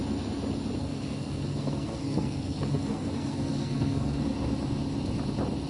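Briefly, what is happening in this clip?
Passenger train running, heard from an open carriage window: a steady low engine drone with the rumble of the running gear and wind on the microphone, and a few sharp clicks and knocks from the wheels on the track.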